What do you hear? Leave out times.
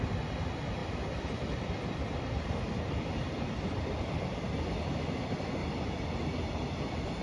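A train running by: a long, steady rush of wheel and running noise.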